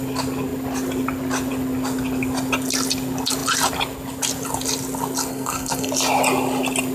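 Close-up chewing of a mouthful of taco, faint, with soft wet mouth clicks and smacks scattered through it, over a steady low hum.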